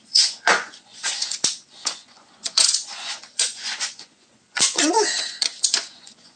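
Irregular sharp metallic clicks and clinks, about seven, from a socket wrench and star socket being worked on the cylinder-head bolts as they are tightened.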